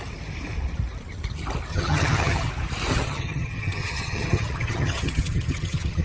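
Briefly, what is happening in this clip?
Wind buffeting the microphone in an uneven low rumble, over the soft wash of small waves lapping on a sandy shore.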